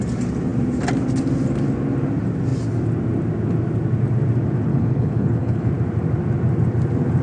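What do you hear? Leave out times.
Car engine and tyre noise heard from inside the cabin while driving, a steady low rumble with scattered light clicks and rattles.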